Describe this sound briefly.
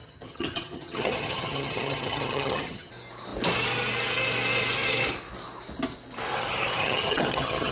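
Race units of a carnival water race game being driven down their metal guide rails: a mechanical running sound that starts and stops in stretches over a steady low hum, with a few sharp knocks.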